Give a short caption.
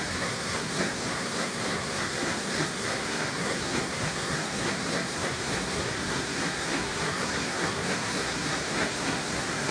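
Steamboat Natchez's red stern paddle wheel churning through the river, a steady rush of splashing and spraying water.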